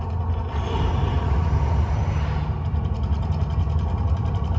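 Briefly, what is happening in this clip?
Mirage volcano show eruption: a deep, steady rumble.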